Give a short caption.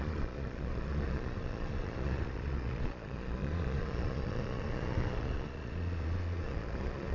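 The Triumph Street Triple RS's 765 cc three-cylinder engine running steadily on the move in third gear, its pitch shifting a little up and down.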